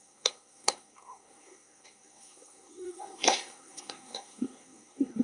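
A handloom cotton saree being unfolded and lifted over a table, with the cloth giving short, scattered rustles and soft flaps. The loudest rustle comes right at the end.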